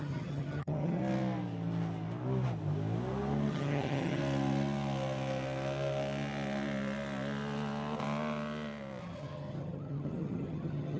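Side-by-side UTV engine revving hard as the buggy ploughs through a mud pit. The pitch dips, climbs and holds high for several seconds, drops off about nine and a half seconds in, then rises again in shorter revs near the end.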